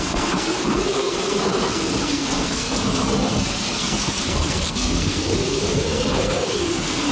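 Steady rain falling, with rumbling thunder.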